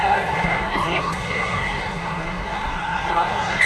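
Stadium crowd murmuring during play. Near the end a referee's whistle gives a sharp, loud blast, signalling the try.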